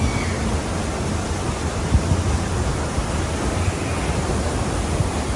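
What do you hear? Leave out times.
Steady rush of water churned up around a lake steamboat as it comes alongside a landing, with wind buffeting the microphone in a heavy low rumble.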